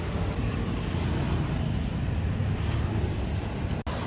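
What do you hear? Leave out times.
Steady city road traffic: motorbikes and cars passing on a busy street, a continuous engine and tyre rumble.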